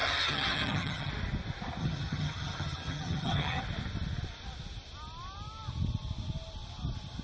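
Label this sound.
rocket launch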